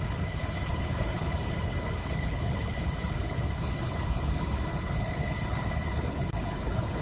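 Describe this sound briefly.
Coast Guard rescue helicopter hovering, heard from on board: a steady, loud rotor and engine rumble with a constant high whine over it.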